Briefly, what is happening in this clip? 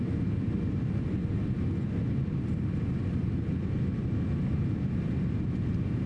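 Cabin noise inside a Boeing 787-8 airliner on final approach: a steady low rumble of engines and airflow, with a faint steady high whine.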